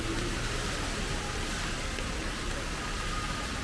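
Heavy rain drumming steadily on an umbrella overhead, a dense even patter of large drops with a sharper drop hit about two seconds in.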